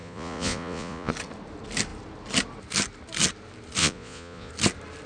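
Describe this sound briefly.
A metal ladle clinking and scraping against a steel colander and pot as fish pieces are slid in.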